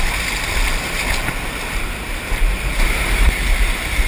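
Wind buffeting the camera microphone over the wash of shallow surf on the beach, with a single knock about three and a half seconds in.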